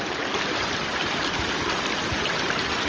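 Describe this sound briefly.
Shallow, clear mountain river rippling steadily over a bed of stones and pebbles.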